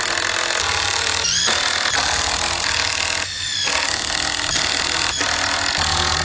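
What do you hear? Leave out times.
Cordless drill driving 3-inch screws into pressure-treated 2x4s, running almost without a break.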